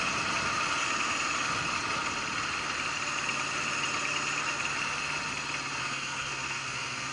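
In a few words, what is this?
motorcycle engine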